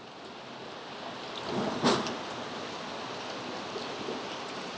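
Steady hiss of rain, building a little over the first two seconds. A single sharp metal clink comes about two seconds in as the smoker's rack of jerky is handled.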